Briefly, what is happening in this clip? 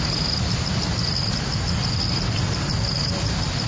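Insect chorus in forest.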